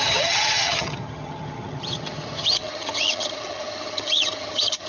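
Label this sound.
power drill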